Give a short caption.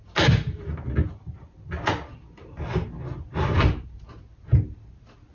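Wall cabinet door being fitted onto its metal hinges: a string of clicks, knocks and rattles as the door is handled against the cabinet.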